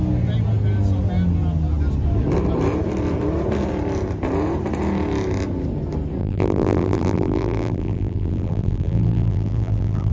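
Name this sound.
car engine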